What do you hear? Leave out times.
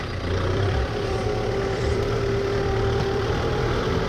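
Compact tractor's engine running under load as the tractor drives through a flooded paddy, its tyres churning muddy water.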